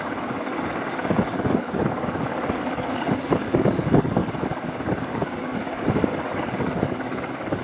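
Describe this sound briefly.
Royal Navy Westland Sea King search-and-rescue helicopter hovering, its rotor and turbine engines running steadily with an uneven low chop.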